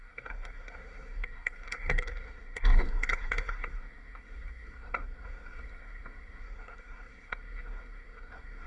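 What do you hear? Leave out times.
Water rushing and hissing along the hull of a J24 sailboat heeled and sailing fast, with wind rumbling on the microphone and small knocks and ticks from the boat.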